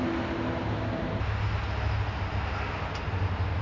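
A vehicle engine's steady low rumble, getting heavier about a third of the way in.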